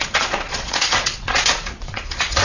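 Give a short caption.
Stiff clear plastic blister packaging crackling and clicking as hands pry it and tear it off a cardboard backing card.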